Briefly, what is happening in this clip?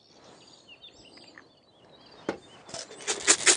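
Camping gear being handled: rustling and crinkling of fabric.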